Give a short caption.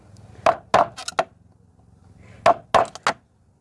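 Hammer striking a half-inch chisel as it cuts a slot into a 6 mm MDF plate. The blows come in quick runs of three to five, with short pauses between runs.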